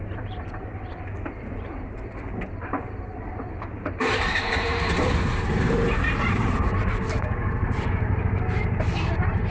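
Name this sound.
motor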